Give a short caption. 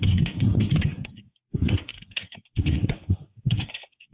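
Typing on a computer keyboard: irregular bursts of quick key clicks separated by short pauses.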